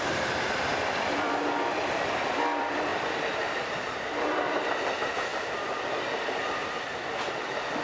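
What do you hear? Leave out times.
Amtrak GE P42 Genesis diesel locomotive blowing its horn in about five separate blasts, each louder than the last as it nears the grade crossing and the track workers.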